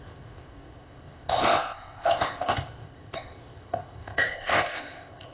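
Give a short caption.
Washed plates and utensils clinking and clattering against each other and the dishwasher rack as they are handled.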